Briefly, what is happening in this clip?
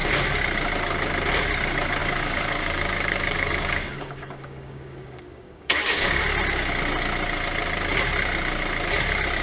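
Hyundai i40 1.7 diesel engine idling after its alternator clutch pulley was replaced, a fix the owner judges successful, with the squeal gone.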